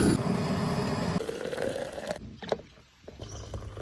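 Gas camp stove burner hissing steadily under a metal kettle, with a faint rising tone as the water heats, cutting off abruptly a little over halfway. Near the end, coffee is poured from a pot into an enamel mug.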